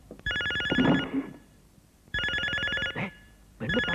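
A telephone bell ringing in repeated bursts just under a second long: three rings, the last starting near the end.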